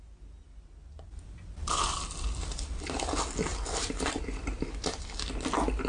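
Close-miked eating of toasted marshmallows from a skewer. About two seconds in comes a bite, then chewing with many small crackles and wet clicks.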